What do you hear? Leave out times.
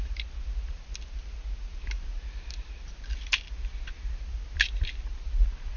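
Scattered light clicks and taps from handling, about ten in all.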